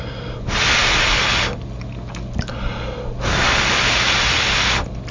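A person blowing twice on a clump of hot ramen noodles held up on chopsticks, two long even breaths each lasting about a second and a half, to cool them before eating.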